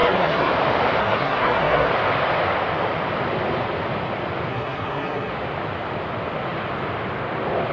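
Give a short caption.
Four-engine Boeing 747 freighter landing and rolling out.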